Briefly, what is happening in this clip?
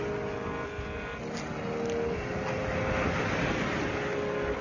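Surf washing over a pebble beach, a steady rushing with wind on the microphone.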